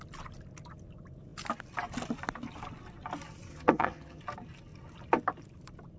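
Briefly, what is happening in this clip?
Wet gill net being hauled by hand over the side of a wooden outrigger boat: water splashing and dripping off the net, with irregular sharp knocks and clatters as it drags over the hull, over a steady low hum.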